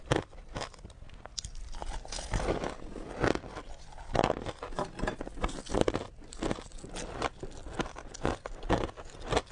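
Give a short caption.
Close-miked crunching and chewing of compressed shaved ice dipped in passion fruit juice, with dense crackling bites throughout.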